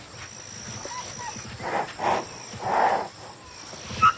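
Young rhinoceros calf giving complaining cries: a few separate calls, the loudest about three seconds in, and a short sharp squeak near the end. Behind them runs a steady high insect buzz.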